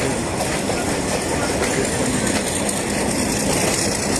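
Passenger train running along the track, a steady, even noise.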